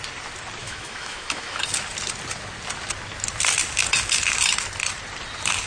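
Small clicks and light rustling of hands handling a rhinestone- and bead-covered paper journal page and a fine metal chain, with a quick run of louder clicks a little past halfway.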